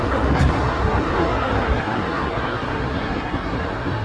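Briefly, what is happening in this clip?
Road traffic with a tram passing.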